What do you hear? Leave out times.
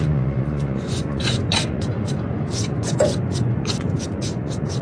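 Hand tool scraping and scratching across freshly applied cement stucco.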